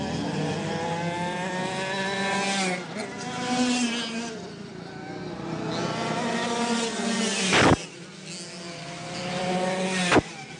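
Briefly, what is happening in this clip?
Racing kart engines revving hard as a pack of karts accelerates, the engine pitch climbing and falling through the gears and corners.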